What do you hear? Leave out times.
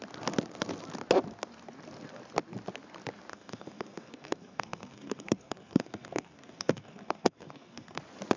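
Rain falling close to the microphone: many irregular sharp taps of raindrops over a steady hiss.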